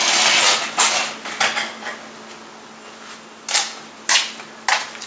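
Several short, sharp clicks and knocks at irregular intervals, with a faint steady hum underneath.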